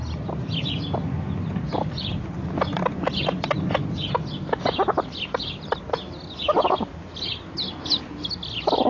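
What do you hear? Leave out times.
Appenzeller Spitzhauben hen and her chicks.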